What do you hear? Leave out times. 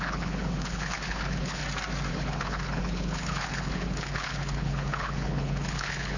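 Homemade cement mixer's steel drum turning on its hydraulic motor and chain drive, with a load of gravel, sand and cement churning and rattling inside.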